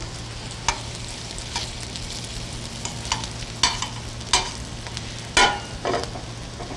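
Eggplant slices frying in olive oil in a stainless steel sauté pan, a faint steady sizzle, with metal tongs clicking against the pan four or five times, the loudest about five and a half seconds in.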